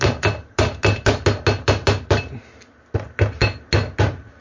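Ball-peen hammer tapping around a metal-cased seal to drive it flush into the end of a small hydraulic cylinder, steel on steel with a bright ring on each strike. It goes in a quick even run of about six taps a second, stops briefly about halfway through, then gives a few slower taps.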